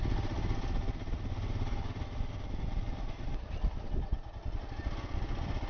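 Royal Enfield Himalayan motorcycle's single-cylinder engine running steadily under way, its firing pulses coming as a fast, even low thump.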